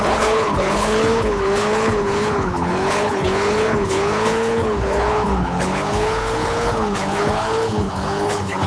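Front-wheel-drive Honda Civic doing a stationary burnout: the engine held at high revs while the spinning front tyres squeal, the pitch wavering up and down without a break.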